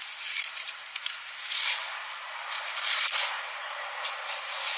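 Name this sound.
leaf litter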